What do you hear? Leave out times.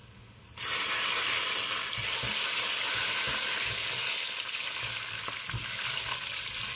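Whole spices (cinnamon sticks, star anise, cardamom pods) and bay leaves frying in hot oil in a pot, a steady sizzle with a spoon stirring now and then.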